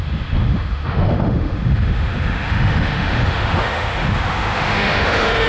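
Wind rumbling on the microphone of a moving bicycle, with a motor vehicle passing in the second half; its engine hum and tyre hiss swell toward the end.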